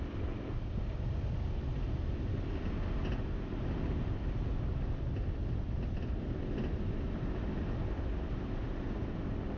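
Steady low rumbling noise, with a few faint ticks around three and six seconds in.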